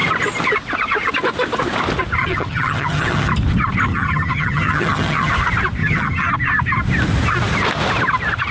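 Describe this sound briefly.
A flock of young Barred Rock chickens clucking and calling, many short overlapping calls throughout.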